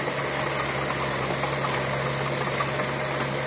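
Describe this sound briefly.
Small Komatsu crawler bulldozer's diesel engine running steadily under work.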